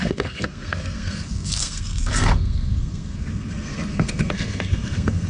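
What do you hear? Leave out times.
A thin plastic food container is handled and set down, giving a run of sharp clicks and crinkles.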